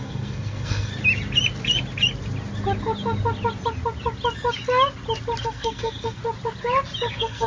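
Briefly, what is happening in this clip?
Ducklings peeping in short, high chirps.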